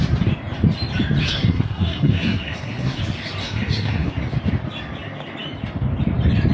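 Caged budgerigars chattering in quick, short chirps and squawks, over a low, uneven rumble.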